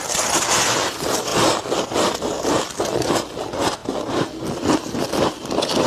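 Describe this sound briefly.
Soft freezer frost being bitten and chewed: a dense, unbroken run of crisp crackling crunches.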